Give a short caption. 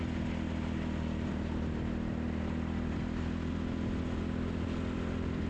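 Racing kart engine heard from onboard while lapping a circuit under load.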